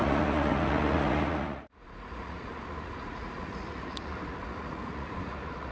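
Diesel engine of a Class 43 HST power car running as it pulls away, with a steady low hum. It cuts off abruptly about two seconds in, giving way to quieter distant rail-yard rumble with a faint steady tone.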